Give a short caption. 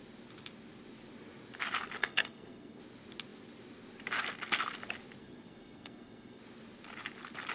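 Small plastic BeadOs beads clicking and rattling against a hard plastic sorting tray and pegboard as fingers pick them out and set them in place.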